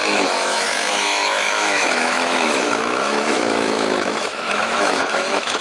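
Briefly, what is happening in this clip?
Electric garden shredder chewing up branches fed into its hopper, its motor pitch dipping and recovering under the load.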